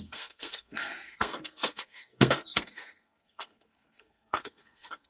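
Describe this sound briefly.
Handling noise: irregular rustling, clicks and knocks.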